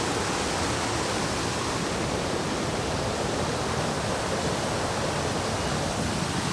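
Steady rush of a waterfall and rocky stream: an even, unbroken hiss of running water.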